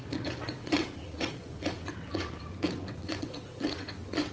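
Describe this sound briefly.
A person chewing a mouthful of steamed pork momo dumpling, with short, wet, irregular smacking clicks of the mouth.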